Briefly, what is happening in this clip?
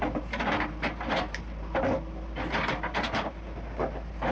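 JCB 3DX backhoe loader's diesel engine running steadily as the backhoe digs.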